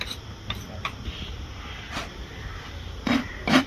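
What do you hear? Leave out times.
Hoof knife paring and scraping the sole of a raised horse's hoof: irregular short scrapes and clicks.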